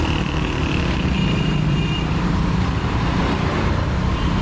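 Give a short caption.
Street traffic: a motor vehicle engine running close by as a steady low rumble, with vehicles passing on the road.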